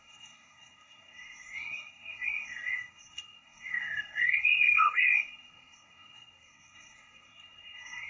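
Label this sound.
songbird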